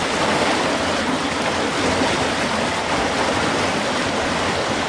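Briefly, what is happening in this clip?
Fast-flowing river water rushing over rapids, a steady, even sound.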